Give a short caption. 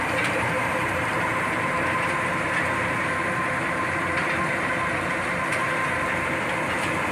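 Drum-mix hot bitumen plant running: the rotating aggregate dryer drum, driven by V-belts and pulleys, with its burner firing inside, gives a steady mechanical noise with a steady hum.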